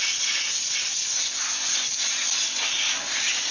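Compressed-air blow gun with a long nozzle hissing steadily as it blows water off a freshly degreased motorcycle engine to dry it, the hiss wavering as the nozzle moves.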